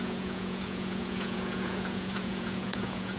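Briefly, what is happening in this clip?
Dayton 4C854 56-inch commercial ceiling fan motor humming steadily.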